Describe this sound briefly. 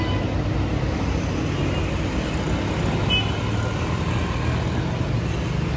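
Steady road traffic noise.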